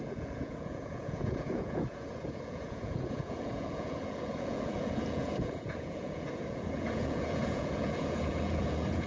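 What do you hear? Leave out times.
Vintage electric tram No. 29 approaching on its rails, its running noise growing louder, with a steady low hum beneath.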